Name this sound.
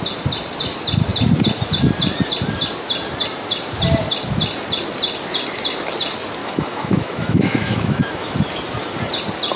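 monkey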